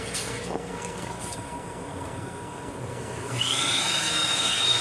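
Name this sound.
hand dryer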